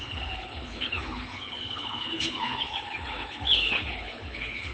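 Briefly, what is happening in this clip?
Small birds chirping repeatedly, with short calls that slide downward in pitch, over a low pulsing rumble.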